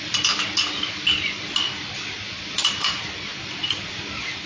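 Light clicks and taps of a spoon against a sugar container as sugar is scooped out and added to the pan, scattered irregularly, with two close together about three seconds in.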